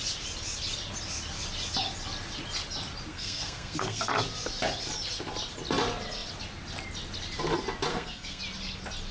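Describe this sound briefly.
Irregular clinks and knocks of cooking utensils and cookware being handled, with birds, including chickens, calling in the background.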